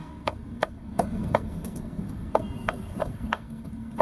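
A knife chopping grilled meat on a chopping board in quick, even strokes, about three a second, with a short pause about halfway through, over a steady low background noise.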